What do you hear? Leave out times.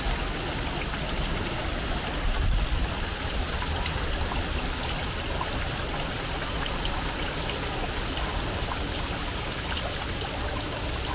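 A small waterfall splashing steadily from a stone grotto into a garden pond.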